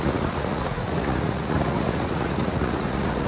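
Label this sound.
rain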